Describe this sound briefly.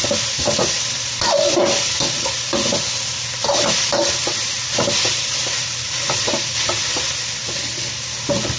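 Fried rice with shrimp and squid sizzling in a hot pan while a spatula stirs and tosses it. The steady frying hiss is broken by frequent, irregular scrapes and knocks of the spatula against the pan.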